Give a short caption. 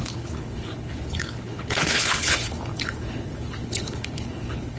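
A person biting into and chewing a sandwich close to the microphone: quiet mouth sounds.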